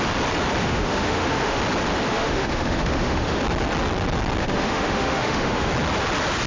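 FPV drone's motors and propellers heard through its onboard camera: a loud, even rush of prop wash and wind on the microphone, with a faint motor whine under it.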